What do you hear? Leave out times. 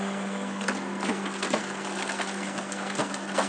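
Feed hammer mill running with a steady hum while it grinds hard, dry lumps of stale bread into pig feed, with a continuous irregular crackle and crunch of the pieces being broken up.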